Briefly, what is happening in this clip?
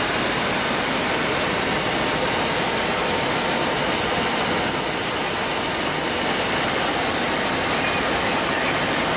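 12 V DC 150 W car fan heater running, a steady even rush of fan air.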